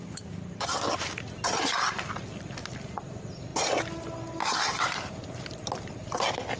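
A perforated metal ladle scrapes and clinks against a metal kadai as pieces of chicken fry are stirred and turned over. It comes in about five short scraping strokes, with a few sharp clinks between them.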